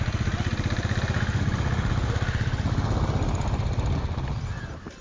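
Motorcycle engine running while the bike is ridden along the road, a rapid, even pulse of the engine's firing over wind and road noise. It fades out near the end.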